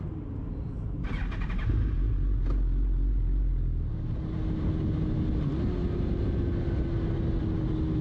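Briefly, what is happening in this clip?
Suzuki GSX-R motorcycle engine running under way, heard with heavy wind and road noise.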